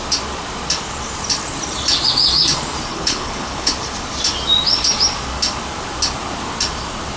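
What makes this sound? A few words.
ticking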